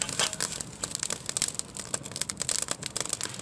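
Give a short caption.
Small campfire of twigs and thin sticks crackling steadily, with dense, irregular snaps and pops.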